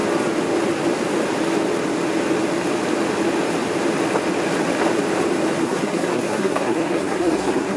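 Steady cabin noise inside a Boeing 737-800 on final approach with flaps extended: engine and airflow noise with a constant low hum and no change in level.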